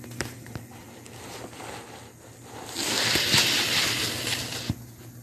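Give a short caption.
Model trains running on sectional track: a steady low motor hum with scattered clicks of wheels over rail joints and turnouts.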